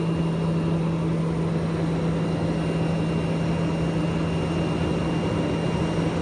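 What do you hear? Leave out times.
TBM 850's PT6A-66D turboprop engine and propeller droning steadily, heard from inside the cockpit.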